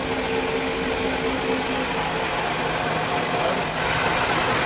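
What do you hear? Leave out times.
Lathe running with a steady machine hum as it turns a seal blank in the chuck.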